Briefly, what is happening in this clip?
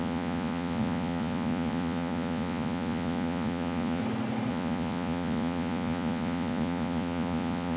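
Box fan running: a steady low hum over an even rush of moving air.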